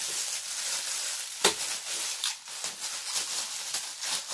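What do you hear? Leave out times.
Black plastic bag packaging crinkling and rustling as it is pulled and handled.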